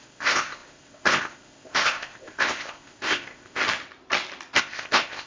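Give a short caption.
Homemade Foley effect of footsteps crunching through snow, made with a household object. The steps go at a walking pace.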